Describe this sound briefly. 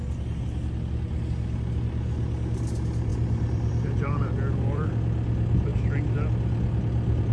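An engine running steadily with a low, even hum, typical of marine construction equipment or a work boat idling on the water.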